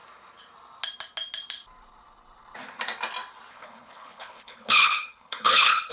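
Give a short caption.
Gas forge burner running with a steady roar while an old steel file heats inside.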